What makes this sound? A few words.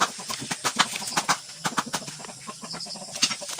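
leaves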